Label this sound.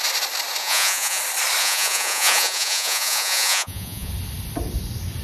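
gas hiss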